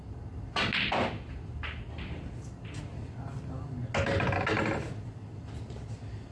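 Snooker balls clicking: about half a second in, two sharp clicks in quick succession as the cue tip strikes the cue ball and the cue ball hits an object ball. A longer clatter follows about three seconds later.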